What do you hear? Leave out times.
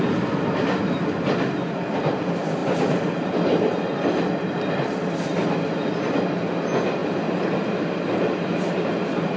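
Steady running noise inside a diesel railcar cruising along the track, with a few faint clicks from the wheels on the rails.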